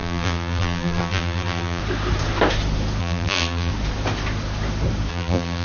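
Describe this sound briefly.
Scattered light knocks and clicks of a performer moving on a wooden stage floor, handling a coil of rope and stepping up onto a wooden folding step stool.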